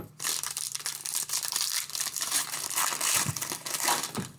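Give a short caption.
Foil trading-card pack being pulled from its box and torn open by hand.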